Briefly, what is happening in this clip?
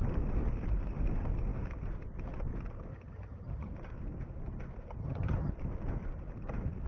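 Wind buffeting a camera microphone on a mountain bike riding a dry dirt singletrack, with knobby tyres rumbling over the ground and a few knocks as the bike hits bumps.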